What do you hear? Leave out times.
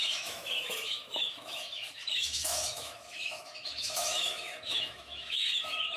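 Budgerigars chattering and chirping continuously, with a few sharp clicks among the calls.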